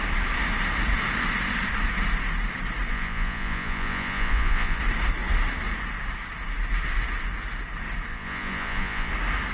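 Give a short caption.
Snowboard sliding and carving over groomed snow.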